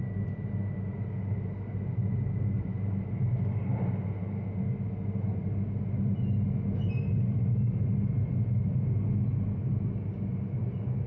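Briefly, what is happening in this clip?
Yamagata Shinkansen Tsubasa train heard from inside the passenger cabin while running at speed: a steady low rumble.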